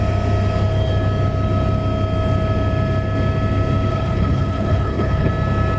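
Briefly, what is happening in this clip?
Helicopter in flight, heard from inside the cabin: a loud, steady drone of rotor and engine with constant high whining tones.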